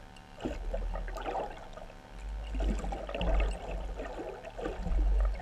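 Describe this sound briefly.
Muffled underwater sound from a camera held below the surface: low rumbling and sloshing in bursts as water moves over the housing, over a steady hum.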